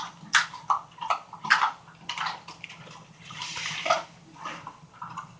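Dogs chewing hard dog biscuits: faint, irregular crunches and clicks, with a short hiss about three and a half seconds in.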